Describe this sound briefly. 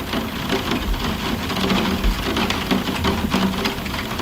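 Moderate summer rain falling on a roof window: a steady, dense patter of individual drops hitting the pane, without thunder.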